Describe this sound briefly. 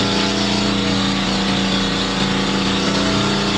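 Engine of a bangka outrigger boat running steadily under way.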